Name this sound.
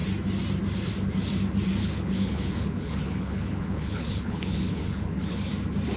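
sanding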